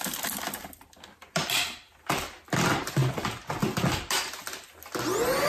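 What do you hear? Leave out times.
Small hard debris dropped onto carpet in a scatter of clattering knocks.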